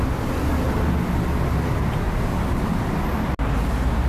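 Steady roadside traffic noise with a low hum underneath; it cuts out for an instant about three and a half seconds in.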